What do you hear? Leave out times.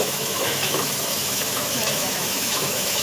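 Diced carrots and sweet potato sizzling in oil in a stainless steel pot while a wooden spatula stirs them, scraping and knocking against the pot now and then.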